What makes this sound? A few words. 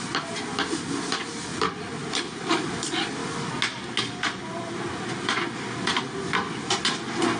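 utensils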